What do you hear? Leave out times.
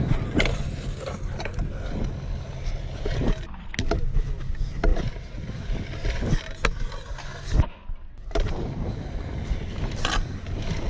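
Stunt scooter wheels rolling on a concrete skatepark bowl, a steady rumble broken by sharp clacks many times as the wheels strike joints and edges and the deck lands.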